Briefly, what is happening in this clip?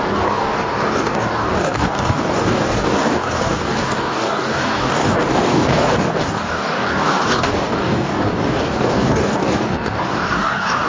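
Go-kart running at speed, heard from the driver's seat, its pitch rising and falling through the corners, with several short high squeals along the way.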